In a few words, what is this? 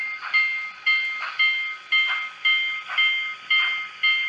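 locomotive bell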